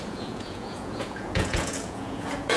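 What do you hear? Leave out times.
Washing-machine motor parts handled on a workbench.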